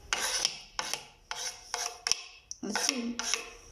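Kitchen knife blade scraped repeatedly across a wooden cutting board, sweeping chopped vegetables off into a pot; a quick run of short scraping strokes.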